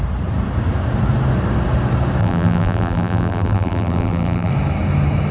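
Steady low engine rumble of a vehicle, with a low hum running through it.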